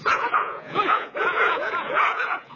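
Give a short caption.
Several dogs barking aggressively while they rush and snap at a person. The barks are rapid and overlapping, with no pause.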